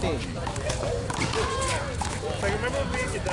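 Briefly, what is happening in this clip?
A one-wall handball rally: the small rubber ball slapping off players' hands, the wall and the concrete court in sharp smacks.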